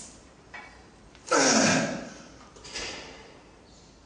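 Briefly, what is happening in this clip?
A lifter's forced breathing while straining through a heavy lever bench press: quick breaths in.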